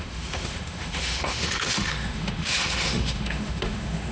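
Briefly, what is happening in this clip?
Handling noise from a phone being moved about: irregular soft knocks and rubbing on the microphone over a steady low hum.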